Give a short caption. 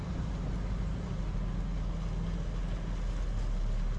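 Jeep Wrangler TJ engine running as the Jeep drives through a shallow creek and out over gravel.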